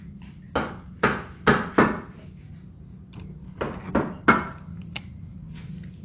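A run of four sharp, ringing knocks, then after a short pause another three or four, each about half a second apart, over a faint steady hum.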